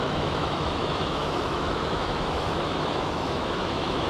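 Steady rush of water pouring from a canal spillway outlet into the canal.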